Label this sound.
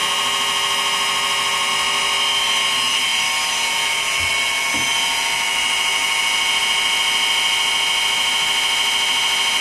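electric motor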